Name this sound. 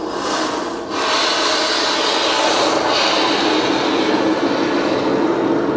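power tool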